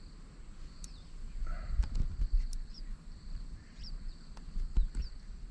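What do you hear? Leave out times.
Outdoor ambience at the water's edge: a low rumble of wind and moving water.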